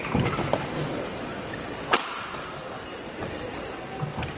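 Badminton rackets striking a shuttlecock during a fast rally: a few sharp cracks spaced irregularly, the loudest about one and a half seconds in and another near the end, over the steady hum of the hall.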